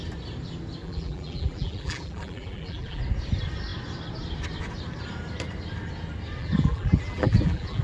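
Small birds chirping in the background in short, repeated high calls, with a few light clicks. From about six and a half seconds in, low rumbling bursts of noise on the microphone.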